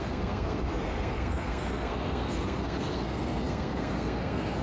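Steady outdoor ambient noise with a strong low rumble and a few faint high bird chirps in the middle.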